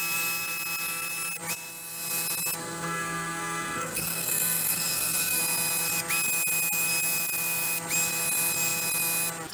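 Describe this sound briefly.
Hand drill with an 80-grit sanding disc power-sanding a spinning silver maple burl and resin bowl on a Nova Galaxi DVR lathe.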